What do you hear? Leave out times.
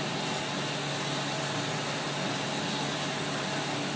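A steady machine hum with a few short, sharp knocks of a kitchen knife on a granite counter as a whole chicken is cut into pieces; the loudest knock comes late.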